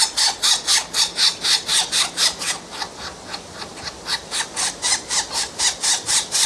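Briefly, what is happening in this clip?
Green woodpecker nestlings begging from the nest hole while an adult feeds them.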